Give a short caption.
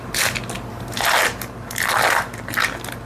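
Foil wrapper of a block of cream cheese being peeled open and crinkled by hand: a run of small crackles.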